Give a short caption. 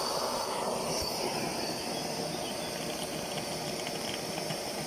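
Steady hiss from a small gas burner heating a vintage Luxa Express stovetop coffee maker as it brews.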